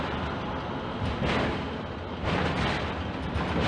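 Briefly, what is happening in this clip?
Ship-to-shore quay crane heard from inside the operator's cab.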